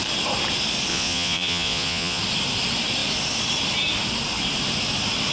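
Steady rural outdoor ambience: a high, even insect drone, with a faint chirp every couple of seconds, over a low hiss.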